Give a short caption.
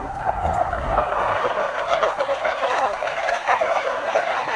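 Military jet aircraft flying past.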